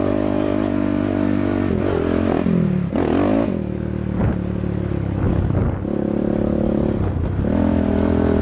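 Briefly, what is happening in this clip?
Honda TRX450R quad's single-cylinder four-stroke engine being ridden hard, its pitch rising and falling again and again with the throttle, with brief drops as the throttle is rolled off.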